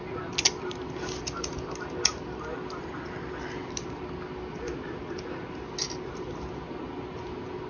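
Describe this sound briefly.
Hard plastic Beyblade parts being handled and pressed together.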